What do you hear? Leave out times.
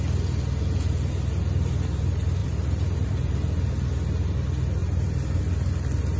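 Minced beef sizzling in a hot frying pan as it is turned over with a wooden spatula, over a steady low rumble.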